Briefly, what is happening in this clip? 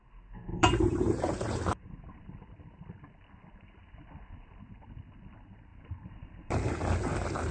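Duck stew simmering in a cast-iron potjie over wood coals.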